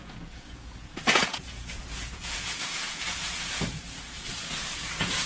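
Kitchen clean-up handling noise: a sharp knock about a second in, then a steady rushing noise with a few light knocks, easing off near the end.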